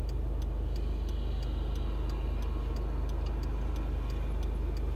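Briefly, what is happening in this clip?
Steady low hum of a car idling at a standstill.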